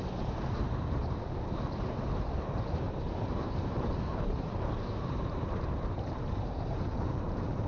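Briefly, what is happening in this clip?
Wind rushing over the action camera's microphone while cycling along an asphalt road, a steady low buffeting with no break.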